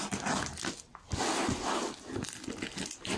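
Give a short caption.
A cardboard parcel wrapped in clear plastic stretch film being torn and pulled open by hand: irregular tearing and crinkling of film and cardboard.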